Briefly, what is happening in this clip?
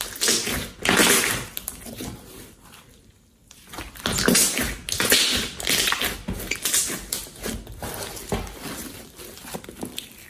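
Hands kneading, folding and pressing thick glossy slime on a tabletop.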